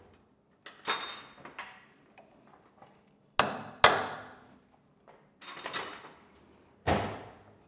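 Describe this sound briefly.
Heavy steel lathe chuck knocking and clanking against the Monarch lathe's spindle nose as it is worked loose by hand.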